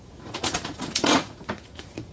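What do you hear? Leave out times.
Hands working with servo tape and dimes: scattered light clicks and taps, with a louder cluster of them late on.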